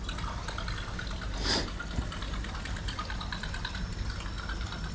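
Baitcasting reel cranked steadily on the retrieve, with a faint watery churning from a buzzbait running across the surface. A brief swish about two seconds in.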